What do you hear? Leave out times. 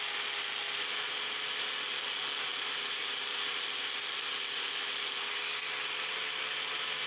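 Angle grinder with a polishing wheel running steadily against an aluminium knife blade, buffing it: a steady motor whine under the hiss of the wheel rubbing the metal.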